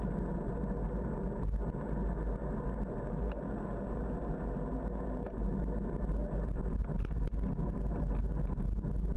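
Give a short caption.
Steady rumble of wind on the microphone and tyre noise from a bicycle riding along paved paths, with a few light clicks and rattles.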